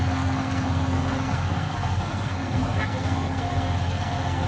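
JCB 3DX backhoe loader's diesel engine running steadily as the machine digs and loads mud.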